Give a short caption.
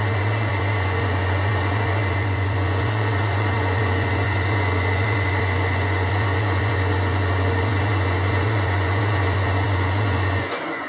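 Boxford metal lathe running, its spindle and four-jaw chuck turning while the tool takes a light cut on an aluminium stud to bring it to 3 mm diameter; a steady deep hum with a fainter whine.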